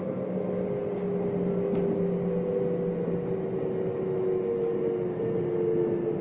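Kintetsu 1031-series electric train's Hitachi GTO-VVVF inverter and traction motors humming over the rumble of the running gear. The paired motor tones slowly fall in pitch as the train slows, and a few sharp clicks sound along the way.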